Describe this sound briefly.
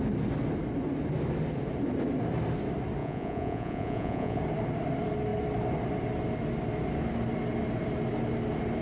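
Taipei Metro C321 train running through the tunnel.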